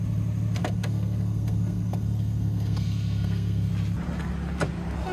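Turbocharged 1JZ-GTE straight-six in a Toyota Chaser running steadily, with a few sharp clicks over it; its note changes about two-thirds of the way through.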